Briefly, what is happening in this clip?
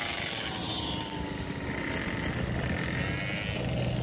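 Mopeds riding past one after another, their small engines buzzing.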